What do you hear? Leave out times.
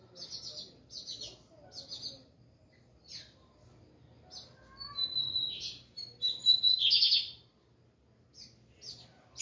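Lined seedeater (bigodinho) calling and singing in short bursts.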